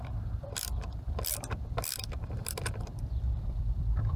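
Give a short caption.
Self-tapping screw being driven by hand into the metal steering-wheel frame, cutting its own thread: a run of irregular sharp clicks from the tool and screw, over a low steady hum.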